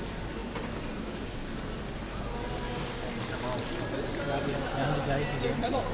stuttgart, indoor market hall
inside the traditional stuttgart market hall - a walk thru the location
soundmap d - social ambiences and topographic field recordings
20 June 2010, 14:28